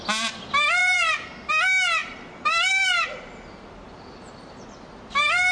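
Peacock (male Indian peafowl) calling loudly. A brief rising call comes first, then three arched, wailing calls about a second apart, a pause of about two seconds, and two more calls.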